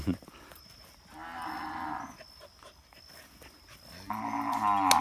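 Cattle mooing twice, each call about a second long, the second louder. A short sharp sound comes just at the start.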